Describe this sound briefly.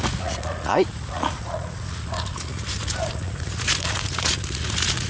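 A steady low engine hum, with a few faint clicks over it.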